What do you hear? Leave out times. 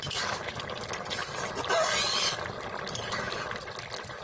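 Vegetable and fish curry boiling and bubbling in an aluminium kadai over a wood fire.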